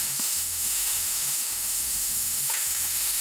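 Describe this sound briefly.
Balls of 80/20 ground beef sizzling and crackling on hot aluminium grill grates over charcoal.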